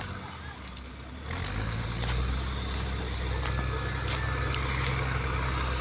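A steady low rumble, weaker for about a second near the start, with a few faint clicks.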